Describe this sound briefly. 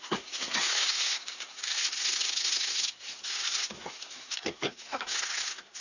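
Hand-sanding a wooden knife handle with sandpaper.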